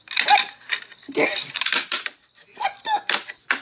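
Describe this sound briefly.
Indistinct, unintelligible speech in bits and pieces, mixed with sharp clicks and crinkles from fingers handling and picking at a small toy package to open it.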